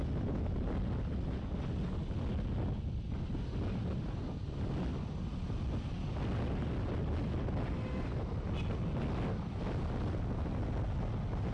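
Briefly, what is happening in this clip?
Loud, steady wind rumble on the microphone of a camera on a moving car, over road and traffic noise.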